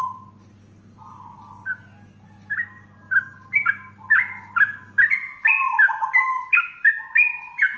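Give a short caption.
Caged songbirds calling back and forth: a yellow-vented bulbul and a zebra dove.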